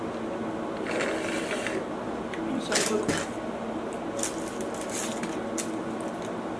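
Sipping a drink through a straw, then chewing with short wet mouth clicks and smacks, the loudest about 2.5 seconds in. A steady air-conditioner hum runs underneath.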